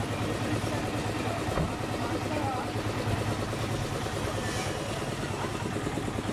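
A vehicle engine running steadily in a busy street, under the chatter of voices nearby.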